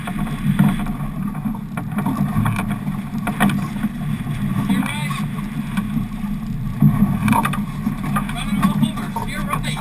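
Steady low rumble of a boat at sea, with wind buffeting the microphone and sharp knocks now and then.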